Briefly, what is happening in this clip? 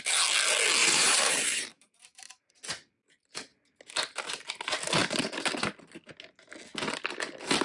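Magic Mixies Pixlings blind-box packaging being torn open by hand: scattered small rustles.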